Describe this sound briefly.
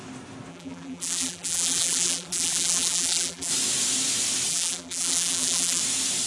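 HVLP gravity-feed spray gun spraying gelcoat.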